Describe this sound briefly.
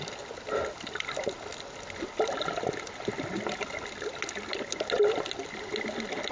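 Underwater water noise picked up by a camera submerged over a reef: uneven sloshing and gurgling, muffled, with scattered short clicks throughout.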